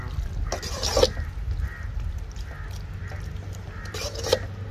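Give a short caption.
Perforated metal ladle stirring thick bitter gourd curry in an aluminium kadai, with a few sharp clicks of the ladle knocking the pan, over a steady low hum. Faint honk-like animal calls are heard now and then.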